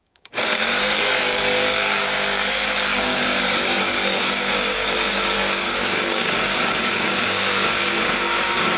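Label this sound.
jigsaw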